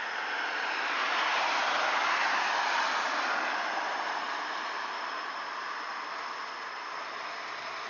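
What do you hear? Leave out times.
Two cars passing on a wet road after rain, each a swell of tyre hiss that rises and fades away.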